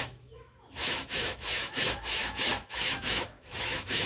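Handsaw cutting through a kakawate (madre de cacao) firewood log in quick back-and-forth strokes, about three a second, after a brief pause near the start.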